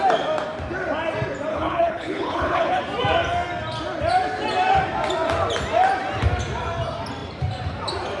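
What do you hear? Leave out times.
Basketball game in a school gym: a crowd chatters steadily while a basketball is dribbled on the hardwood floor.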